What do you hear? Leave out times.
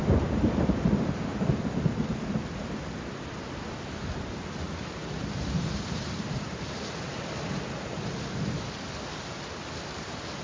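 Heavy rain pouring steadily in a thunderstorm.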